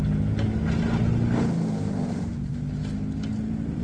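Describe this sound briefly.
A wood chipper's engine labouring as branches are fed in, its pitch sagging and recovering.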